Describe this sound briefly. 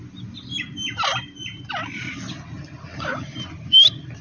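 Grey francolin (teetar) calling.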